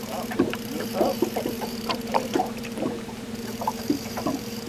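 Steady hum of a small outboard motor pushing a boat at trolling speed, with irregular light knocks and taps over it.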